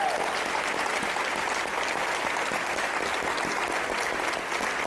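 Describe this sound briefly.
Audience applauding with dense, steady clapping.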